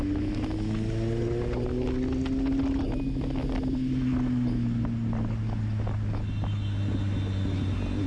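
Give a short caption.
Kawasaki Z800's inline-four engine running under way, its pitch climbing and falling several times as the bike accelerates and eases off, with wind rushing over the microphone.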